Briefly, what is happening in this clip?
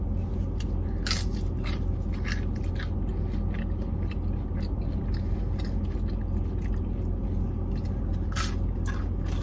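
Close-up chewing and biting of McDonald's Chicken McNuggets, with scattered crunches, over a steady low hum.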